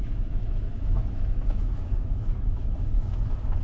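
Low, steady rumble of a car driving slowly over a rough dirt lane, heard inside the cabin, with a few faint ticks here and there.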